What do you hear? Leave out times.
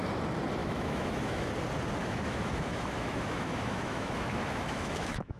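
Whitewater rapids rushing around a kayak.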